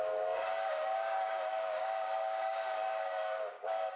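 Steam whistle of Victorian Railways steam locomotive J541: one long blast of several tones together, sliding up slightly as it opens, about four seconds long, then a brief break and a short second blast.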